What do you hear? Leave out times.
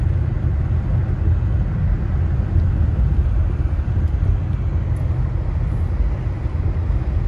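Steady low rumble of a car driving on a snow-covered road, heard from inside the cabin: engine and tyre noise.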